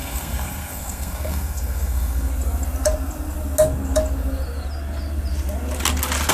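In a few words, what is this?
deep frying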